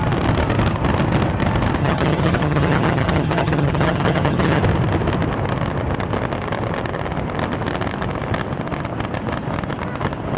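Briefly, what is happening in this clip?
Fireworks going off in a continuous barrage.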